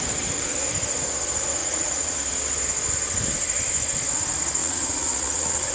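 Distant low rumble of a pair of approaching Canadian Pacific EMD SD70ACu diesel locomotives, under a steady, high-pitched chorus of crickets.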